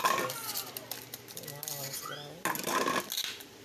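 Kitchen clatter: dishes and utensils clinking and knocking, a burst of it at the start and another about three seconds in.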